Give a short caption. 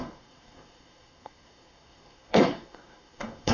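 Silicone tool tray handled on a car's painted hood.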